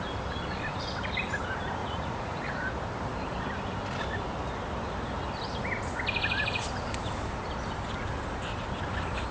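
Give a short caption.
Birds calling sparsely over a steady outdoor hiss: short high chirps now and then, and one brief rapid trill late on.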